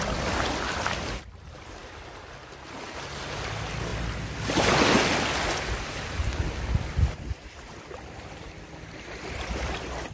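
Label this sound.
wind and waves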